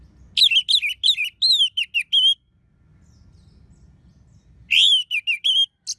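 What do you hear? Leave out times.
Orange-headed thrush singing.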